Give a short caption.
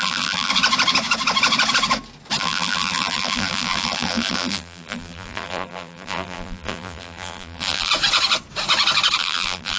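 Hand-sawing into a timber beam with a wooden frame saw: fast back-and-forth strokes of the blade through the wood, stopping briefly a few times.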